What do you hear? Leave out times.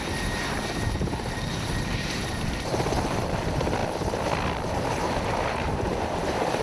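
A Mil Mi-17 helicopter running on the ground with its main and tail rotors turning: a loud, steady rotor beat over the noise of its turboshaft engines.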